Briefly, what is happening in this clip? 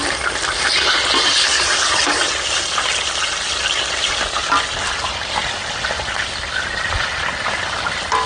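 Whole baby stingrays frying in hot oil, a steady sizzle.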